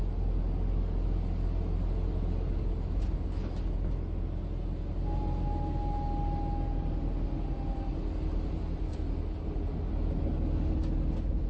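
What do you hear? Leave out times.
Cabin noise inside a MAN Lion's City 12C EfficientHybrid city bus under way.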